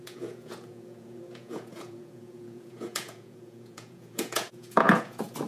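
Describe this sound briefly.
Thin plastic soda bottle being cut with scissors: irregular crackling clicks and snips.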